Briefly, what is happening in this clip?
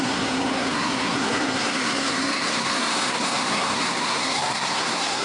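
Table saw fitted with a dado set switching on and running steadily.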